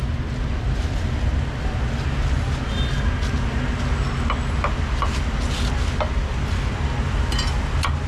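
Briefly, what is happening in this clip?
Meat cleaver chopping crispy roast pork and roast duck on a thick round wooden chopping block.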